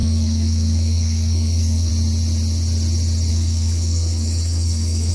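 Great bronze Buddhist temple bell (beomjong) humming on after a stroke of the wooden striker log: a steady deep hum with a higher tone above it, slowly fading.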